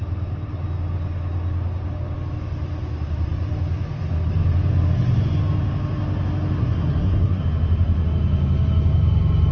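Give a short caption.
TransPennine Express Class 68 diesel locomotive propelling its Mk5a coaches away from the platform: a steady engine drone with running noise from the coaches, growing louder as the locomotive at the rear draws near.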